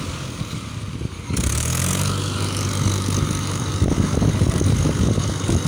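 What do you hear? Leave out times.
Mahindra tractor's diesel engine running steadily as the tractor works through a flooded, muddy paddy field on cage wheels.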